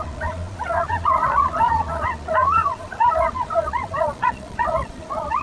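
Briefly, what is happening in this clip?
A pack of hunting hounds giving tongue while running, with many short overlapping yelps and bawls.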